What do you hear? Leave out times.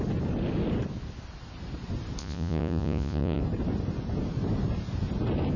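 Wind buffeting a handheld camcorder's microphone.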